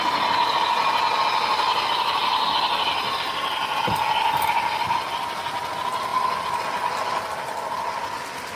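Model steam locomotive and its freight cars running across a bridge on a model railroad: a steady running sound that slowly fades as the train passes.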